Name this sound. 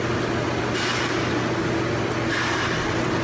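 room hum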